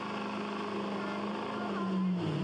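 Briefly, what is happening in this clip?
Ford Super Duty diesel pickup engine held at high revs under heavy load while pulling a weight-transfer sled.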